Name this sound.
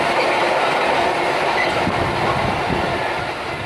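freight train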